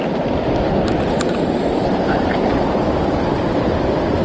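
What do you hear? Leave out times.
Rushing river water: a steady, loud rush of current, with a few short faint clicks over it.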